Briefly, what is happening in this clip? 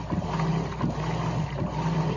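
Electrolux LTC15 top-loading washing machine agitating in its wash cycle: a rhythmic churning of water and clothes over the drive's hum. The basket is turning loose because the clutch coupling does not lock it.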